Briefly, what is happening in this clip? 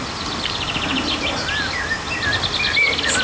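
Songbird singing.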